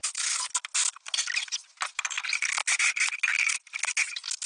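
Corded electric drill's twist bit opening out holes in thin sheet steel, a stop-start scraping as it bites and cuts, with a high squeal from the bit setting in about two seconds in.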